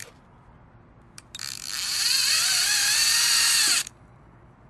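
A brief burst, a single click, then a loud mechanical ratcheting buzz lasting about two and a half seconds, its pitch wavering and rising before it stops abruptly.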